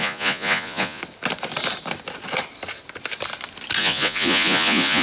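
Clear plastic spray bottle being handled and its trigger head screwed on: scattered small plastic clicks and rustles, one sharp click about four seconds in, then a quicker run of ticking near the end.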